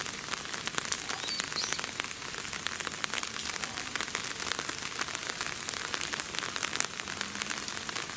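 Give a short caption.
Steady rain falling: a hiss with a dense patter of close drop ticks.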